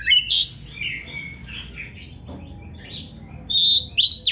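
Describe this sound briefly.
Black-breasted Oriental magpie-robin (kacer) singing loudly in bursts of varied, fast whistled phrases with short pauses between them.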